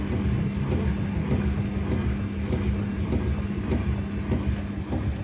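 Beko front-loading washing machine running, its drum turning a heavy, sudsy load: a steady motor hum under a low rumble, with the wet clothes thudding and knocking irregularly against the drum.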